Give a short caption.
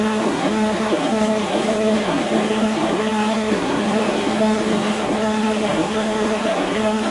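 A steady machine hum with a low held tone and a faint hiss, unchanging throughout, like a running ventilation fan or other workshop machinery.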